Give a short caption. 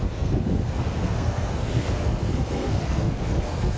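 Wind buffeting the microphone, a steady low rumble, over small waves breaking and washing up a sandy beach.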